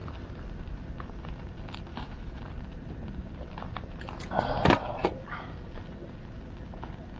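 Light clicks and a short clatter of cookware and utensils being handled on a camp tray, loudest about four and a half seconds in, over a steady low outdoor background.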